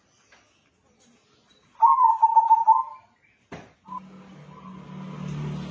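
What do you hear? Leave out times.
Local crossbred zebra dove (perkutut) cooing.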